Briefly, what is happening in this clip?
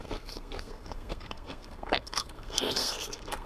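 Close-miked eating: a person biting and chewing crisp, chili-coated food, with steady small crunches and clicks.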